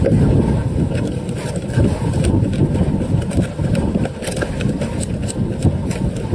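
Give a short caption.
Small outrigger fishing boat's engine idling, a steady low rumble mixed with wind and sea noise.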